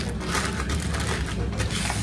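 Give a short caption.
Aluminium foil crinkling and crackling in irregular bursts as it is folded and pressed tight by hand around a packet of ribs.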